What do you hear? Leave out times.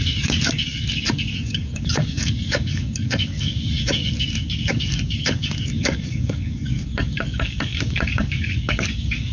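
Cleaver chopping lemongrass and herbs on a wooden chopping block.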